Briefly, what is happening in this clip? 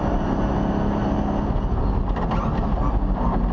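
Cross-country rally car's engine running hard at steady high revs, heard from inside the cabin.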